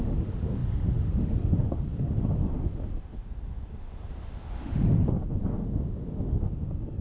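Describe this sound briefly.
Wind buffeting the microphone of a handheld camera in uneven gusts, a low rumble.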